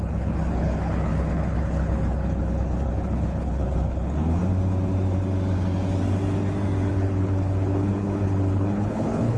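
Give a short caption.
Car keys jangling and clicking in the ignition.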